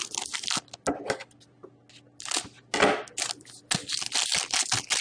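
Foil wrapper of a 2013-14 Titanium hockey card pack crinkling and tearing in the hands, a string of short crisp crackles with brief pauses between them.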